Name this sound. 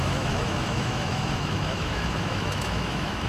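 vehicle engine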